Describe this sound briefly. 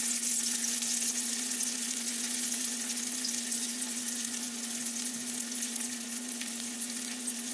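Skinless longganisa (Filipino sweet pork sausage) sizzling and crackling in hot oil in a nonstick frying pan, with a fork now and then knocking lightly as it turns the pieces. A steady low hum runs underneath.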